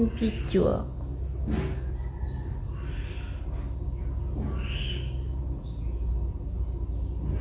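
Steady high-pitched trill of insects, unbroken throughout, over a low steady hum. A few spoken words break in about half a second in.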